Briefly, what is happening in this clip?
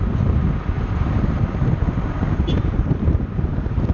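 Wind buffeting a camera mounted low beside a moving car's front wheel, over tyre and road noise.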